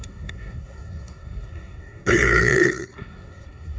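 A man's loud, deep burp, about two and a quarter seconds in, lasting under a second.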